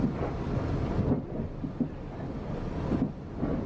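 Steady loud rumble of a moving train, heard from inside the carriage.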